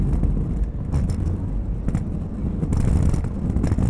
Elm St, Dallas, TX, USA - USA Luggage Bag Drag #11 (Night)
Recorded as part of the 'Put The Needle On The Record' project by Laurence Colbert in 2019.
Texas, United States, 2 October